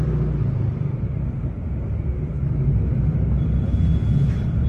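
Low, steady background rumble, with a faint thin high tone joining about three and a half seconds in.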